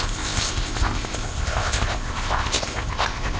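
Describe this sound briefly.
Footsteps on a dirt path: irregular scuffing steps and small clicks.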